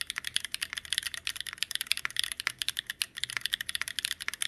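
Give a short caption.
Typing on a CherryB NEO87 mechanical keyboard with stock pre-lubed Owlab Neon switches, lubed TX stabilizers, no case foam and JTK keycaps: a few single clacks.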